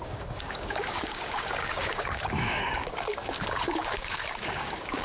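A hooked fish splashing at the river's surface beside the bank as it is brought to hand: a run of quick, sharp splashes over the sound of flowing water.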